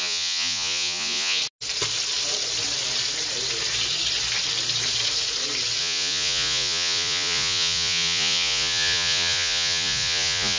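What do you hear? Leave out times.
Daing (split, sun-dried salted fish) frying in hot oil in a wok, a steady sizzle.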